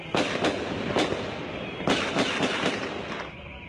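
Gunfire in an intense exchange of shots: an irregular string of sharp reports, several in the first second and another cluster around two seconds in.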